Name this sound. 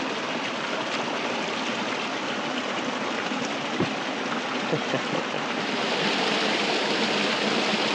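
stream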